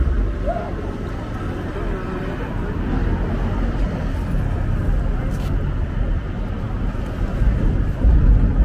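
Busy city street ambience: road traffic running with a low rumble under the background chatter of a crowd. About eight seconds in, a vehicle passing close swells louder.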